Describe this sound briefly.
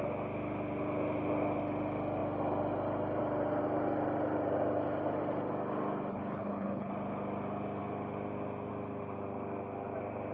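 Gasoline walk-behind lawn mower engine running steadily.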